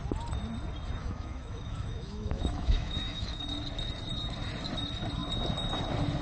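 Hooves of a yoked pair of bulls beating on a dirt track as they drag a stone block, growing louder as they come closer, with a few short shouts from the men running alongside.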